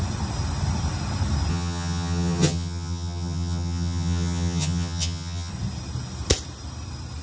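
Sig Sauer MPX airsoft rifle, with a homemade cardboard tube over the muzzle, fired twice: two sharp shots about four seconds apart, with a couple of fainter ticks between them, over a steady low rumble.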